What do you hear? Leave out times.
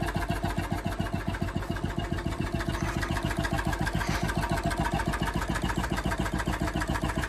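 5 hp Petter crude oil engine running steadily on a long run, its firing strokes giving an even, regular beat.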